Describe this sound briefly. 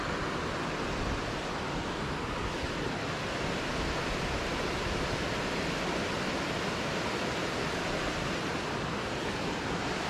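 Steady rush of water pouring over a dam spillway into the creek.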